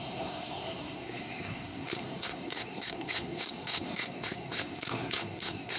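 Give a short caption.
Hand-turned spice mill grinding seasoning over a bowl.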